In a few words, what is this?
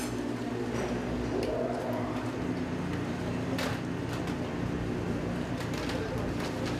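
outboard motor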